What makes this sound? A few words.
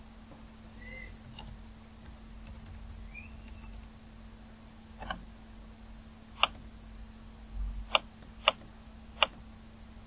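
keyboard and mouse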